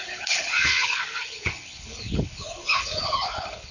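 Children's voices shouting and calling to each other during a football game, with a few short knocks in between.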